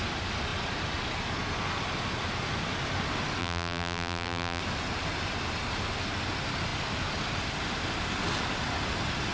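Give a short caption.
Steady airport background noise: an even, continuous rumble of traffic and aircraft with a low hum and no distinct events.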